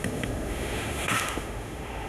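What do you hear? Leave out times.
Bark River Bravo Crusader chopping knife striking a dead wooden branch again and again.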